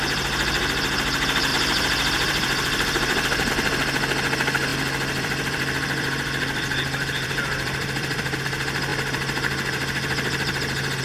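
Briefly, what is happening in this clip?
Small helicopter's engine and rotor running steadily, heard from inside the open-door cabin, with a steady low hum.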